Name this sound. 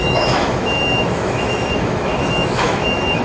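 reversing alarm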